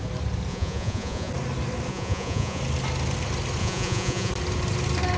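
Abra water taxi's diesel engine idling with a steady low rumble.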